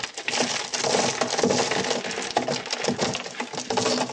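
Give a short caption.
Painted blocks of gym chalk crushed and crumbled between bare hands: dense, continuous crunching and crackling of breaking chalk.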